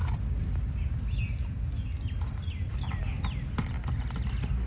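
Two sharp knocks near the end from a wooden pestle pounding cashews on a wooden chopping board, with a run of short, falling bird chirps before them, all over a steady low rumble.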